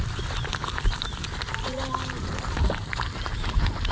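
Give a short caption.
Thick coconut-milk thothal mixture bubbling and plopping in a large aluminium pot over a wood fire as a wooden paddle stirs it, with many scattered small pops and knocks. It is at the long boiling stage where it must be stirred without pause or it sticks to the pot.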